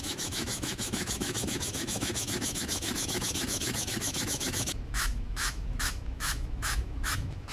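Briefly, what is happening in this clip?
Sandpaper rubbed by hand over a black plastic hand-plane handle in quick, even back-and-forth strokes.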